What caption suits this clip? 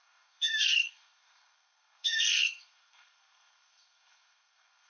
Blue Jay 2 - Grand Pre - Wolfville NS
Blue-Jay, nature